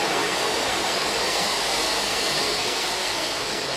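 Ground firework fountains spraying sparks with a steady rushing hiss. The hiss slowly dies down toward the end as the last fountain burns out.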